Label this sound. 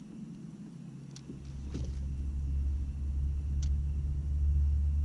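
rumble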